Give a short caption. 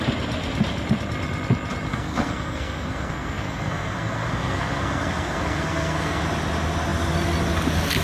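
Toyota Dyna truck engine running as the truck drives slowly through shallow floodwater toward the listener, growing louder as it comes closer.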